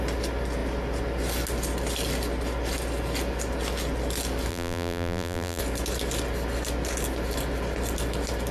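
Sequins being poured from a plastic zip bag into a shaker-card window: scattered light clicks and ticks, few at first and more from about a second in.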